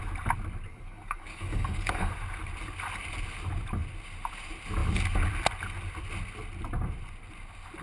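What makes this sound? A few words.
rowing boat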